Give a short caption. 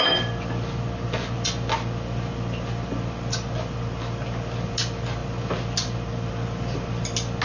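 Wooden chopsticks clinking against a ceramic plate and bowl: a few scattered sharp taps.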